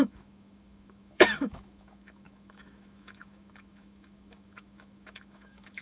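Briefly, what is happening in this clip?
A woman coughing.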